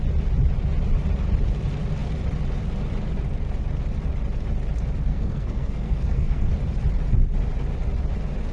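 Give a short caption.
Steady low rumble inside a car driving through heavy rain: tyre and road noise on the wet street mixed with rain on the car.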